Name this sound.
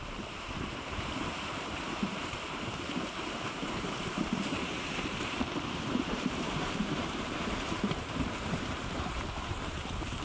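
stream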